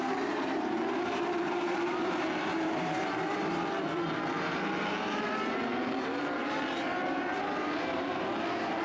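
Several small race cars' engines running together, their pitches wavering up and down as they rev and slow.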